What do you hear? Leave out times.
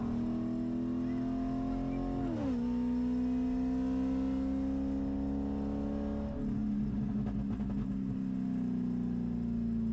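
Straight-piped Corvette C6 V8 with long-tube headers, loud under acceleration.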